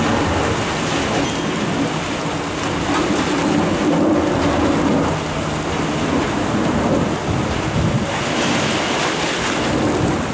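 Steady rain falling, under a low rolling rumble of thunder that swells for a few seconds partway through.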